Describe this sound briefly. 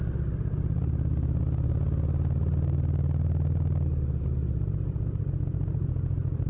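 Yamaha MT-07's 689 cc parallel-twin engine running at low revs, its low exhaust note rising and falling in pitch with small throttle changes.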